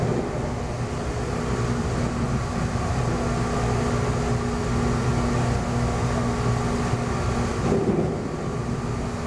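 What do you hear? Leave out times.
Running sound inside a Meitetsu 6000 series resistor-controlled electric train: traction-motor and gear hum at a steady pitch over wheel and rail rumble.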